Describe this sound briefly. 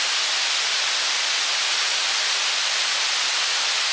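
Steady rush of river water over rapids: an even, unbroken hiss with little bass.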